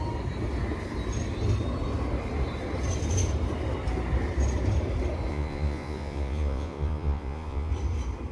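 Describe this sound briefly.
Alstom Citadis light rail tram passing close by: low rumble of steel wheels on the rails that builds and stays loud.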